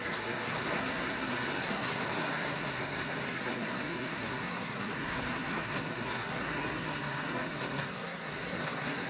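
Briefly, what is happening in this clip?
Cub Cadet 1250 garden tractor's engine running steadily as the tractor drives across grass.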